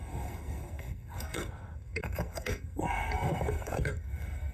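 Small wood gouge cutting and scraping out a trigger-plate inlet in a rifle stock: a few faint, separate clicks and scrapes of the blade on wood, with a longer scrape about three seconds in.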